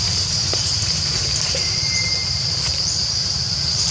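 Steady high-pitched insect chorus in forest, with a few faint short chirps, over a constant low rumble.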